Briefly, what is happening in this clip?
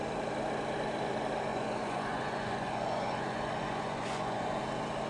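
Handheld hot air gun running steadily, blowing hot air over a freshly sprayed coat of water-based paint to dry it.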